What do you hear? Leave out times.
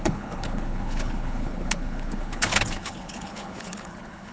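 Inside a moving vehicle's cab: a steady engine and road hum, with irregular clicks and rattles throughout.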